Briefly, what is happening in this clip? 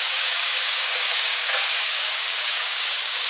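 Chicken and shrimp frying in a nonstick wok: a steady sizzle, with a spatula now and then scraping and knocking against the pan as the food is stirred.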